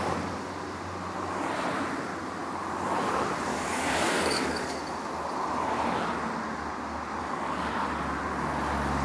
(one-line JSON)
{"title": "london, traffic at river thames", "description": "recorded july 18, 2008.", "latitude": "51.48", "longitude": "-0.16", "altitude": "11", "timezone": "GMT+1"}